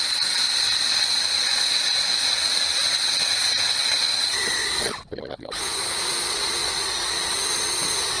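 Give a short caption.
Electric diamond core drill with water feed running steadily with a high whine as it bores through a concrete curb for a pipe hole.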